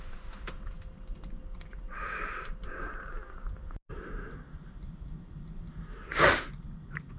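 A man with a head cold breathing audibly through a congested nose in soft, repeated sniffles, with one loud sharp sniff about six and a half seconds in. A few small clicks come from handling the fishing rod and reel.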